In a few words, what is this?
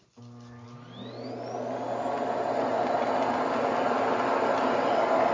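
vacuum motor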